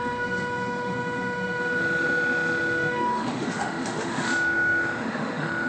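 Reaction wheel's electric motor spinning its metal flywheel: a steady whine made of several high tones, some fading and returning as it runs. A brief hiss comes through about three and a half seconds in.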